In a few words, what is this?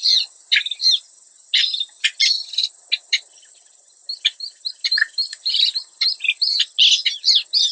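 bird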